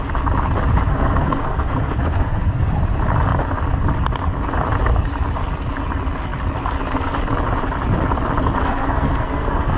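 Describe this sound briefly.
Mountain bike rolling down a dirt singletrack covered in leaves: a steady rumble of tyres on dirt and leaves and the bike rattling over the bumps.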